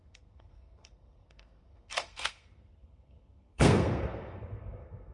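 Two quick sharp clacks of a pump-action 12-gauge shotgun being racked. About a second and a half later comes one loud shot firing a less-lethal round, its report dying away over about a second and a half.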